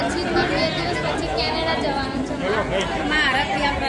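Voices of several people talking at once, overlapping chatter.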